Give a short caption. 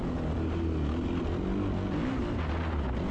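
Yamaha YFZ450R race quad's single-cylinder four-stroke engine revving hard, heard close up from the quad itself, its pitch rising and falling continually with the throttle and gear changes as it is ridden at race pace over a dirt trail.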